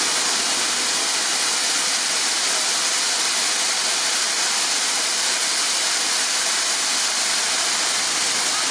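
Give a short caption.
Capra Waterfall's water cascading down steep rock ledges: a steady, even rushing with no change throughout.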